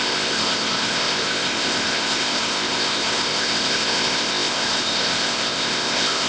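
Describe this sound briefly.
Countertop blender grinding soaked rice in water.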